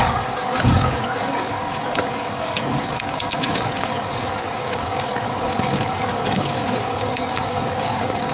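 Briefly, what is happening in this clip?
Budgerigars in a cage: scattered short clicks and scratchy scrabbling with a few brief high chirps.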